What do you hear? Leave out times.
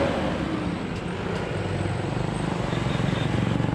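Road traffic passing close by.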